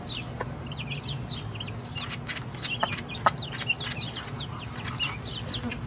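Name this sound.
chicken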